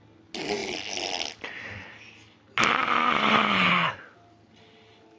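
Raspberries blown with buzzing lips, a baby and a man taking turns imitating each other. There is a shorter one about half a second in, then a louder, longer one about three seconds in that slides down in pitch.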